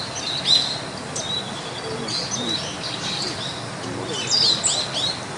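Small birds calling: short, high chirps and sweeping notes scattered through, with a quick run of them about four and a half seconds in.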